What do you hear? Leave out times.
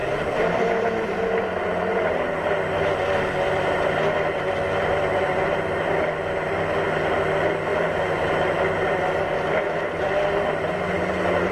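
DJI Phantom quadcopter's motors and propellers whirring steadily, heard from the GoPro mounted on the drone. Several pitches sound together and waver slightly up and down as the motors adjust speed in flight.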